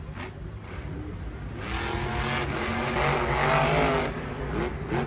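MAX-D monster truck's engine running under hard throttle, its pitch rising and falling as it is revved, loudest in a long burst from about one and a half to four and a half seconds in.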